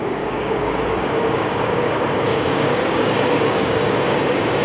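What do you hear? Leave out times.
The Corsair 700D case's stock fans run with a steady whirring hum.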